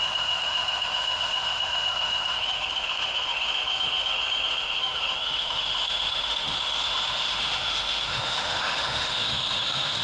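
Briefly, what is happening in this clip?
Model Class 20 diesel locomotive running on a model railway layout: its small electric motor whines, the pitch climbing steadily as it speeds up.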